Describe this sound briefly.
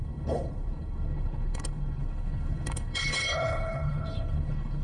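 City street traffic: a steady low rumble of engines and road noise.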